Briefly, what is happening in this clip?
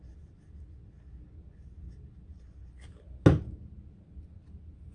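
Paper and craft materials being handled: faint rustles and small ticks.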